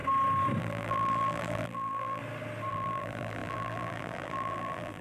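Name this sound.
RC truck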